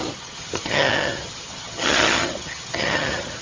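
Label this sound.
breathing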